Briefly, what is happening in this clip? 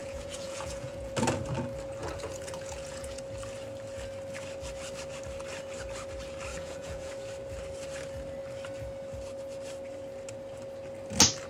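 Dishes being hand-washed in a soapy sink: rubber-gloved hands scrubbing plates and plastic containers, with a few sharp clinks and knocks of dishware.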